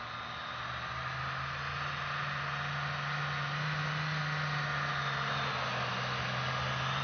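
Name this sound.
diesel engine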